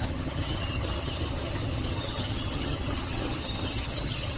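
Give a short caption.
Outdoor background sound: a steady low rumble.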